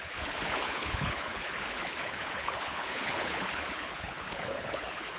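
Shallow sea water washing and lapping steadily over a rocky shoreline.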